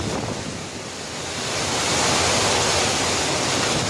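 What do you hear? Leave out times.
Hurricane-force wind blowing in gusts with heavy wind-driven rain, buffeting the microphone.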